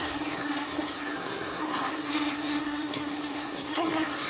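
Guava slices frying in a metal kadai over a high gas flame and being stirred with a spatula: a steady sizzle with a hum underneath, and one sharp knock of the spatula against the pan about three and a half seconds in.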